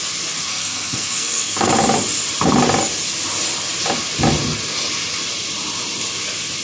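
Sliced onions sizzling in hot oil in a nonstick pot, fried brown into crisp beresta. A silicone spatula stirs and scrapes through them in a few short bursts in the middle, over the steady hiss of the oil.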